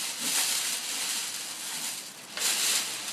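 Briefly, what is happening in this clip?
Clear plastic wrapping crinkling and rustling as it is pulled off a boxed car wheel.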